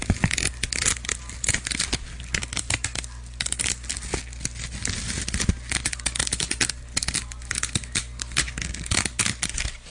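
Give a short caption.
Fingernails rapidly scratching and tapping a black textured pad held right against a condenser microphone, a dense, irregular stream of crackly scratches and ticks.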